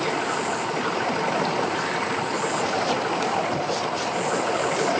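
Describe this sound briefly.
Engines idling steadily, with no change in speed.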